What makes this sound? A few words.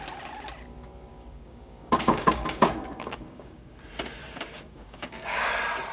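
machinery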